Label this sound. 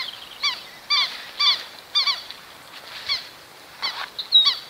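duck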